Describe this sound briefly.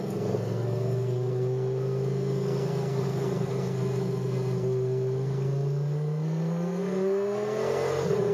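Dodge Viper GTS's 8.0-litre V10 running at part throttle, heard from inside the cabin.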